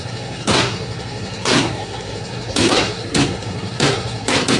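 Firecrackers going off in a rapid, irregular string of about eight loud, sharp bangs, spaced half a second to a second apart.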